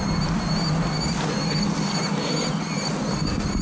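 A steady run of short, high chirps from a small creature, repeating a little under three times a second over faint outdoor background noise.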